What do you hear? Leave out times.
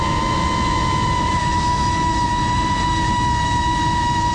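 FPV racing-style quadcopter's brushless motors and propellers whining at a steady high pitch, with rushing airflow noise underneath.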